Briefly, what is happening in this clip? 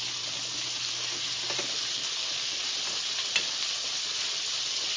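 Sliced smoked sausage sizzling steadily in butter and grease in a nonstick skillet, with a few light clicks as a spoon and fork turn the slices against the pan.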